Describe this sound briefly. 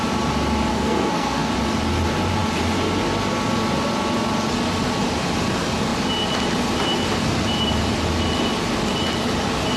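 Steady hum of a factory conveyor line running, with several steady machine tones.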